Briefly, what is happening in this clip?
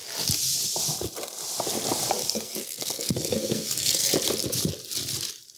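Packaging rustling and crinkling as an item is unwrapped and handled, with scattered small clicks and knocks.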